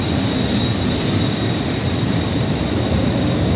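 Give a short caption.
Hull Trains Class 802 train rolling along the platform: a steady low rumble of wheels on rail with a steady high whine over it.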